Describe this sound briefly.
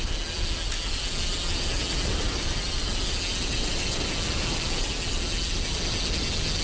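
A bicycle's rear freehub ratcheting rapidly as the bike coasts, over rolling tyre noise and wind rumble on the camera.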